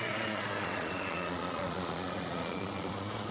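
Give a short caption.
Twin-engine jet airliner climbing out after takeoff and passing overhead: a steady jet-engine roar with a high whine that falls in pitch as it goes over and away.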